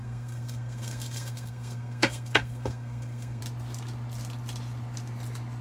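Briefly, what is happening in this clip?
A steady low electrical hum, with small handling sounds.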